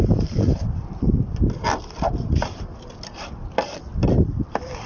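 Long-handled shovels scraping and digging into sand, in uneven strokes with a few sharp clicks.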